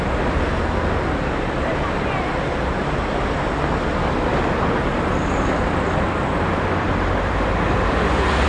Żołnierska, Olsztyn, Poland - Obserwatorium - Południe
Recorded during audio art workshops "Ucho Miasto" ("Ear City"):
3 June 2014